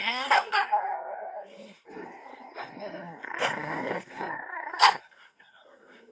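Dog howling in long drawn-out notes: a rising glide, then held and falling tones, in several calls over about five seconds, the way a dog howls along to a sung tune. A sharp click about five seconds in, after which the howling stops.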